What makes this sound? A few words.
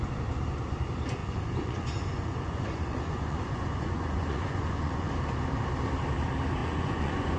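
diesel locomotive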